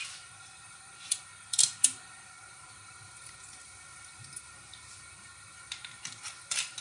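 Cooking oil glugging quietly from a bottle into an empty aluminium wok, with a few sharp clicks of the bottle being handled around one and a half seconds in and light taps later on.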